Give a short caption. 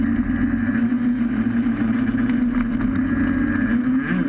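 Engine of a small race vehicle running hard and steadily at speed, heard from onboard, its pitch dipping and rising a little now and then.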